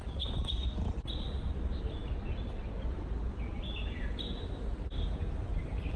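Small birds chirping: short high chirps recur every second or so, with a few falling notes about four seconds in, over a steady low rumble.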